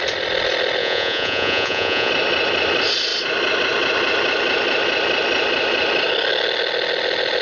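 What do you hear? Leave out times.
Simulated diesel engine sound from an RC model crane's sound unit, running steadily and rising in pitch a few times as it revs. Two sharp clicks come through.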